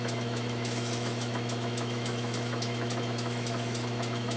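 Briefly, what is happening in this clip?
Logan metal lathe running steadily with a low hum as a rifle barrel turns in its chuck, while a fine hand file rasps lightly on the muzzle, rounding off its outer edge after crowning.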